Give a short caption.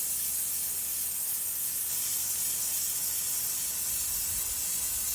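Sun Joe SPX3000 electric pressure washer firing a pencil jet from its 0-degree tip onto concrete: a loud, steady hiss of high-pressure water with a steady hum underneath.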